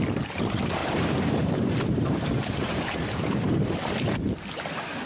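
Seawater rushing and splashing along the side of a moving boat and over a blue marlin held at the hull, with wind buffeting the microphone.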